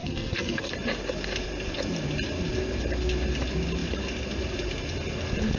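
Handling noise from a handheld camera being swung about: rubbing and knocking against hand and clothing, with a few sharp clicks about a third of half a second in, near one second and again about five and a half seconds in, over a steady low rumble.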